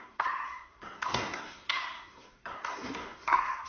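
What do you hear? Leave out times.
Table tennis ball in a steady chopping rally, clicking alternately off the table and the two bats, one of them faced with long-pimpled rubber.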